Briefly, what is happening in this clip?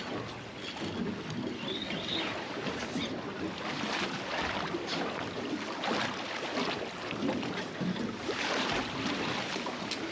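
Wind buffeting the microphone and water slapping against a small boat, with scattered splashes as a hooked cod thrashes at the surface.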